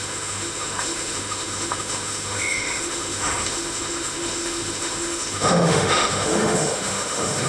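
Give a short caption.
Kitchen handling noises over a faint steady hum.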